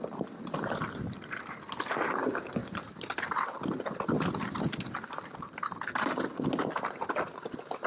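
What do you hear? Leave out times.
Mountain bike descending a rough, rocky singletrack with frost and snow on it: tyres crunching and bumping over stones.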